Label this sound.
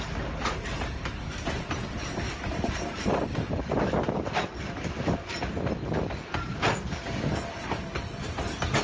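freight train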